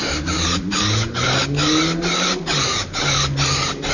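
Aerosol can of rubber-coating spray paint hissing in a quick string of short bursts, about three or four a second, as it is sprayed onto plastic panels.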